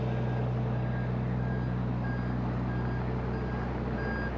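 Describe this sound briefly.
Kenworth T800 end dump semi backing up.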